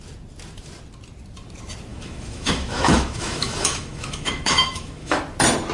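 Clutch friction and steel plates being worked out of the direct clutch drum of a Ford 4R44E automatic transmission: a run of metallic clinks and scrapes starting a couple of seconds in, some plates ringing briefly as they knock together.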